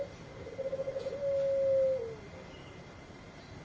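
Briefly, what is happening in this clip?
Zebra dove (perkutut) cooing.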